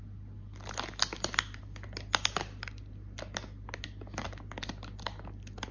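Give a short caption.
Thin plastic produce bag of Brussels sprouts crinkling as it is handled, in two busier spells of crackling.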